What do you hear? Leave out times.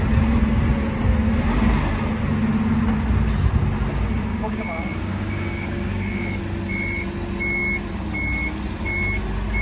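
Toyota forklift's engine running, its pitch rising and falling as it manoeuvres.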